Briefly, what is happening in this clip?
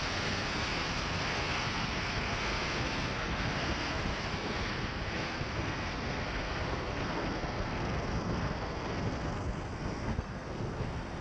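Van's RV-10 light aircraft rolling out on the runway after landing.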